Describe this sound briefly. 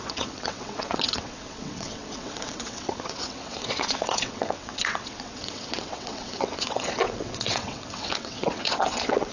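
Close-miked chewing of soft, creamy rainbow crepe cake: wet mouth sounds with many short, irregular smacks and clicks.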